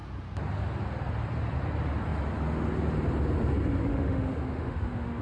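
Bugatti Chiron's quad-turbo W16 engine pulling away at low speed, a deep rumble whose note drops in pitch in the second half.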